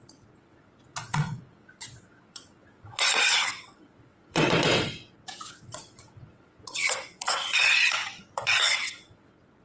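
A utensil scraping against a foil-lined baking tray as thick sauce is spread over chicken, in about seven short scrapes that come closer together in the second half.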